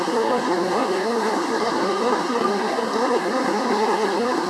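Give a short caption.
A small engine running steadily at constant speed.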